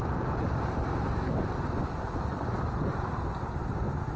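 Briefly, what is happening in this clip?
Wind rushing over the microphone of a camera on a moving motorcycle, with the bike's engine running underneath.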